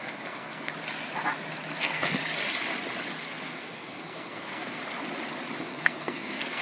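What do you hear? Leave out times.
Sea water lapping and washing against rocks and a kayak hull, with a few louder splashes and one sharp click.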